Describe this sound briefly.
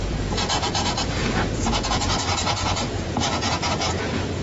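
Sharpie marker drawing on paper: faint, scratchy strokes in quick runs, with brief pauses between them.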